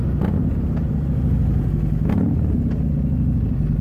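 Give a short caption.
Harley-Davidson Milwaukee-Eight V-twin, fitted with a prototype Andrews cam, running through a D&D Billet Cat exhaust while riding.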